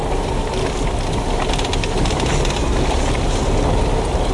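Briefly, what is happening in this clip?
Car driving on a gravel road, heard from inside the cabin: a steady low rumble of engine and tyres on loose gravel.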